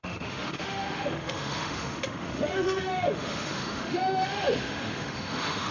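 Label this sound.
street ambience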